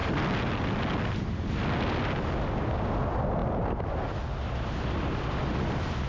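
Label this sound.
wind noise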